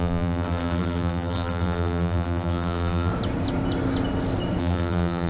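Outdoor ambience: a steady low hum, with a run of short, high bird chirps in the second half and a couple of sharp clicks near the end.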